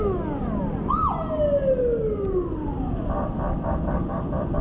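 Vehicle siren giving two short whoops, each rising sharply and then sliding down. It then switches to a rapid pulsing tone about five times a second, over steady road noise.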